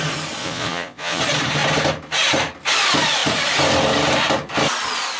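Cordless drill running in four bursts, driving screws through metal brackets into the panel's wooden frame; the last burst runs about two seconds and stops a little after four and a half seconds in.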